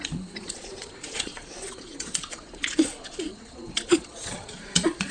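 Close-up eating sounds: a child chewing and working food with his fingers, with scattered short clicks and crunches.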